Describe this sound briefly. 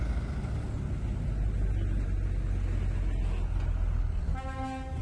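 Diesel trucks running past close by with a loud, steady low engine rumble.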